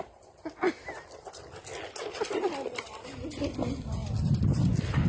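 A pony's hooves on a gravel arena as it moves under a rider, with a couple of sharp knocks about half a second in and a louder low rumble around four and a half seconds in.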